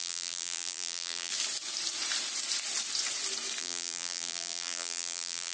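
Sliced spring onions sizzling steadily in a tablespoon of hot oil in a steel kadhai.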